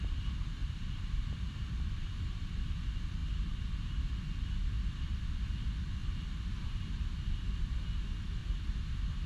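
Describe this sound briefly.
Steady low rumble of the distant Iguazú waterfalls, under a constant high-pitched drone of rainforest insects.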